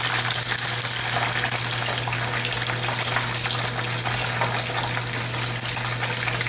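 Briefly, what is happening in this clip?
Chicken drumsticks deep-frying in hot vegetable oil: a steady sizzle and crackle of bubbling oil over a steady low hum. The pieces are done, browned and crisp, and are being lifted out of the oil.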